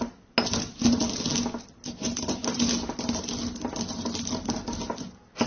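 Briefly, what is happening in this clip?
Stone pestle crushing and grinding whole roasted coffee beans in a stone mortar: a continuous gritty crunching and scraping of hard beans against stone.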